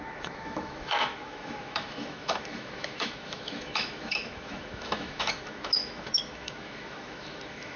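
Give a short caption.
Small Phillips screwdriver turning out the small screws that hold a laptop LCD panel in its frame: a dozen or so irregular sharp clicks of metal on metal.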